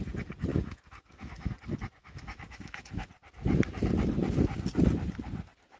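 German Shepherd panting hard with its tongue out, the breaths loudest about three and a half to four and a half seconds in as it passes close.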